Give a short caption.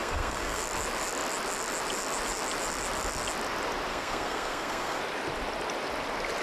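Shallow rocky river running steadily over stones, an even rushing.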